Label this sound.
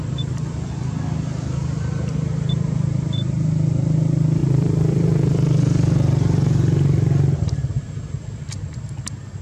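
vehicle engine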